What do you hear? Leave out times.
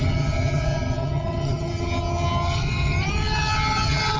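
Electric motor and propeller of a Flite Test FT22 foam RC model jet whining in flight, its pitch rising and falling again and again as it flies. A low rumbling noise runs underneath and swells a couple of times.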